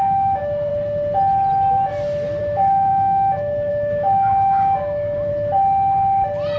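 Level-crossing warning alarm sounding a loud two-tone hi-lo signal, a lower and a higher tone alternating about every 0.7 seconds. It warns that the crossing is closed for a train.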